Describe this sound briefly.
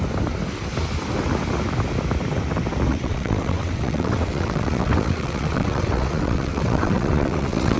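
Ocean surf washing onto a beach, a steady rush of waves, with wind buffeting the microphone.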